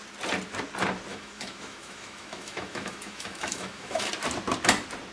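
Volvo radiator fan shroud being wiggled up out of the engine bay: irregular knocks, rattles and scrapes as it shifts and is fed around the surrounding hoses and wiring.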